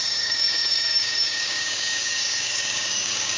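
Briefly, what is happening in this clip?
Belt and disc sander running while the steel head of a firefighter's axe is ground on the moving belt to sharpen it: a steady grinding hiss over the motor's hum.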